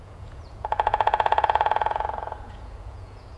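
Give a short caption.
White-backed woodpecker drumming on resonant wood.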